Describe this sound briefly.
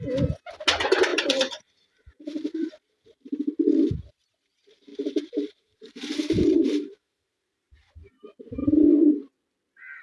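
Pigeons cooing at a nest.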